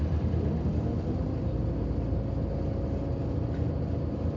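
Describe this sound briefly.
Scania L94UB bus's diesel engine, heard from inside the passenger cabin while the bus drives.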